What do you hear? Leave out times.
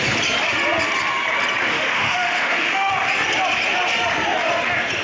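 Live game sound of basketball: a ball bouncing on a hardwood court, with players' and spectators' voices mixed in throughout, in a large gym hall.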